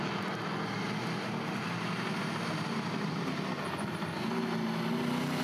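Off-road race truck's engine running hard as the truck accelerates past, its note climbing and growing a little louder near the end.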